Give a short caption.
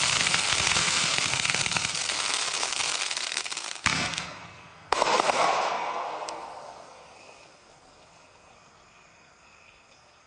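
Dominator Euro consumer fireworks going off.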